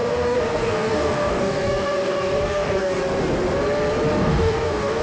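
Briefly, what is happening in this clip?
Quadcopter's brushless motors (SunnySky 2204 2300kv) and 5-inch props whining in flight.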